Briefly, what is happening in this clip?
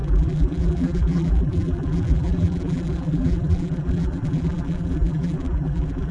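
Boeing 757 jet engines at takeoff power, heard from inside the cabin beside the wing.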